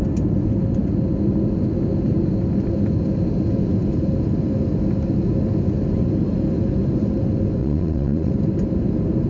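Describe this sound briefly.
Airbus A320 jet engines and rushing air heard from inside the cabin during the climb after takeoff: a loud, steady low rumble with a faint steady hum over it.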